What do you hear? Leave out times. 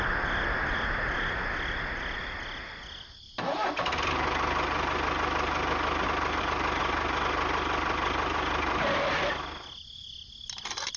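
Engine-like running sound for the model tractors, breaking off and starting again several times.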